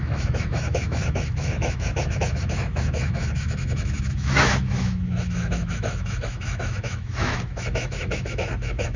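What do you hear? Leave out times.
Paper blending stump rubbing over graphite on sketch paper, a faint steady scratchy rubbing as the shading is worked out. Five short, louder scuffs break in at intervals.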